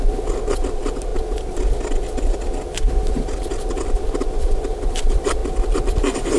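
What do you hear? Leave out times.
Majohn S7 fountain pen's steel fine nib writing across lined paper: a faint scratching of pen strokes with many small irregular ticks as letters are formed. It is a nib with a lot of drag, or feedback, that borders on scratchiness.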